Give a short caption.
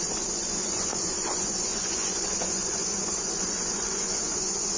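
Honeybees buzzing over an open hive, under a steady high-pitched insect drone, with a few faint clicks from the wooden frames being handled.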